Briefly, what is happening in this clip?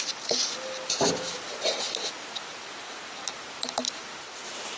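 Light clicks and taps of a plastic oil bottle being handled.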